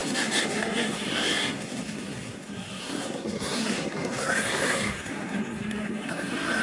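Losi LMT radio-controlled monster truck's brushless electric motor and drivetrain on 2S power, whining up and down in pitch as the throttle is worked, over tyres churning through dirt. A sharp thud near the end as the truck lands from a jump.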